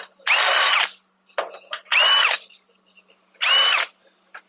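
Cordless drill with a half-inch bit drilling out the side holes in a steel truck frame in short bursts of about half a second, enlarging them for half-inch bolts. Its whine rises at the start of each burst and falls at the end; three bursts, with a fourth starting near the end.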